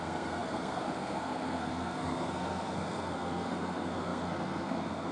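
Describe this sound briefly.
Diesel multiple unit pulling out of the platform and accelerating away.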